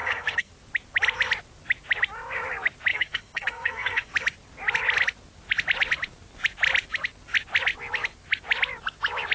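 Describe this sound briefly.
Rain quail calling.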